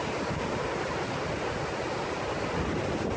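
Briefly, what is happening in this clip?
Gullfoss waterfall rushing steadily, a dense, even noise of heavy water falling into the gorge, with wind buffeting the microphone.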